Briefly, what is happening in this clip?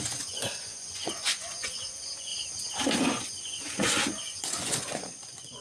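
Crickets chirping steadily, over a wood cooking fire that gives irregular crackles and short whooshing bursts.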